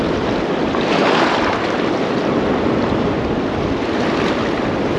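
Fast river running high over a rocky bed: a steady rush of water that swells briefly about a second in.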